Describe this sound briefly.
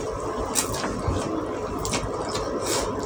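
Close-up eating sounds: chewing mouthfuls of fried noodles and breathing, with scattered sharp clicks of a metal fork and spoon against a ceramic plate. A faint steady hum runs underneath.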